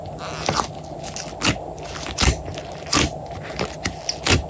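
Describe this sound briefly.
Hands squishing and stretching foamy slime in a glass dish, giving irregular sharp crackles and pops.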